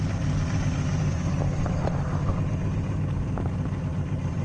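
Outboard motor running at low trolling speed, a steady low drone, with a few faint ticks about two seconds in.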